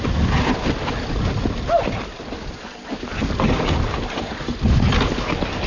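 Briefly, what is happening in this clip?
Bicycle ridden over a rough trail: wind gusting on the microphone, with frequent irregular knocks and rattles from the bike.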